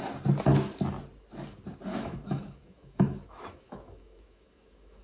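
Knocks and handling sounds of things on a table, mixed with a few short low grunts or hums from a man's voice. All of this stops after about four seconds.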